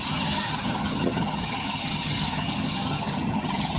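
Eurocopter EC130 air ambulance helicopter running on the ground with its main rotor turning: steady turbine whine over a fast, even rotor pulse, ahead of lift-off.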